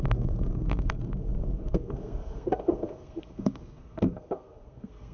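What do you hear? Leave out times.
Low rumble and wind buffeting on a bicycle-mounted action camera climbing over cobblestones.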